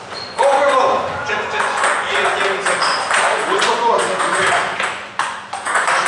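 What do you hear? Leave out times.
Table tennis ball clicking repeatedly off the paddles and the table during rallies.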